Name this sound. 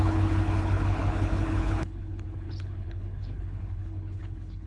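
diesel locomotive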